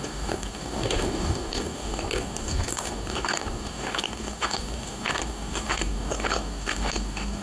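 Chewing a crumb-coated deep-fried sushi roll close to the microphone: irregular crisp crunches of the fried crust, with soft mouth sounds between them.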